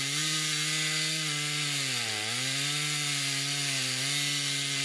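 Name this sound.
chainsaw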